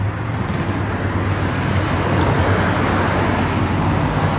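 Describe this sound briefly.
Steady low engine hum over a rushing background noise, like a vehicle running nearby.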